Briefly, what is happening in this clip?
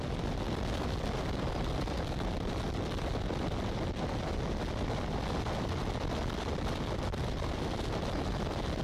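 Ducati ST4S's 996 cc L-twin engine running under way, largely buried under heavy wind noise on the microphone.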